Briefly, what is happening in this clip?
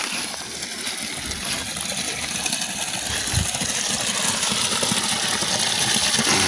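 Spring water running down from a basin and pouring out of a small channel into a rivulet, a steady splashing trickle that grows louder as it is approached.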